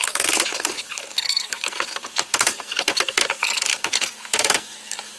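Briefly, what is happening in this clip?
Honeybees buzzing around an opened colony inside a house wall, with irregular knocks, clicks and scrapes from hands working at the boards and comb.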